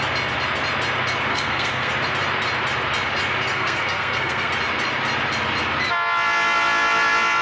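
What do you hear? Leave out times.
Southern Pacific diesel freight locomotives working upgrade, a steady heavy engine rumble as the train approaches.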